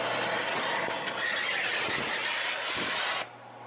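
Oxy-acetylene cutting torch blowing a steady, loud hiss as it cuts through a bolt, with a few faint knocks, then shut off abruptly about three and a half seconds in.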